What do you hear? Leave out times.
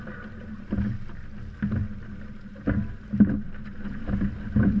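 Water rushing and splashing along the hull of a Windraider Rave hydrofoil trimaran under sail, with wind buffeting the boat-mounted camera.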